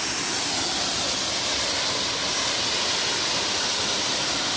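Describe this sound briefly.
Small waterfall pouring over a rock ledge into a pool: a steady rush of falling water.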